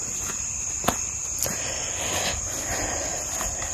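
Steady high-pitched chorus of evening insects, with a few soft footsteps on grass.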